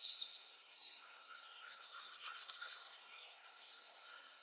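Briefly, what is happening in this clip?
Birdsong.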